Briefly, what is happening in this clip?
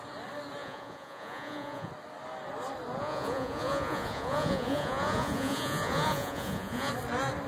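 Two-stroke snocross race snowmobiles running around the track, their engines revving up and down over and over.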